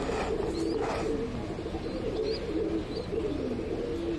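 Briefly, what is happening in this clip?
Pigeons cooing in a continuous low warble.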